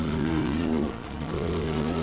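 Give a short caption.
Sherco two-stroke enduro dirt bike engine heard from the onboard camera while racing, its revs rising and falling over and over with the throttle and gear changes.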